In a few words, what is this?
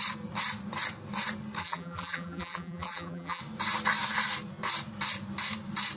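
sandpaper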